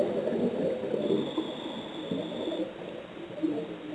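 Scuba diver's exhaled bubbles burbling from the regulator, heard underwater through the camera housing; the exhalation fades over the first couple of seconds, with a faint thin whistle in the middle.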